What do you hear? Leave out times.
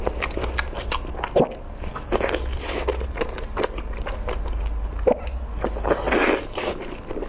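Close-miked eating sounds: biting into and chewing a long strip of very spicy, sauce-coated food, with irregular sharp wet mouth clicks and crackles.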